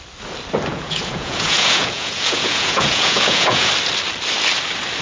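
A wooden-framed hoop pig shelter being dragged over a dry grass pasture: a rough scraping and rustling of grass and thatch under its base, louder from about one and a half seconds in, with a few sharp knocks from the frame.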